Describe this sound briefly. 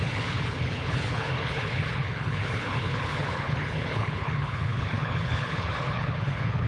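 Jet airliner's turbofan engines spooling up to takeoff thrust: a loud, steady rumble.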